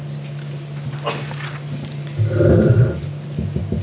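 Podium gooseneck microphone being handled and adjusted: a loud rubbing rumble with knocks about two and a half seconds in, then a few lighter knocks near the end, over a steady low hum from the sound system.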